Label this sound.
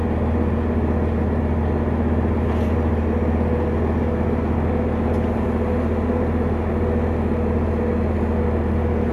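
train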